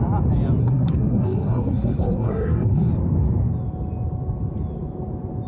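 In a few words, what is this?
rumble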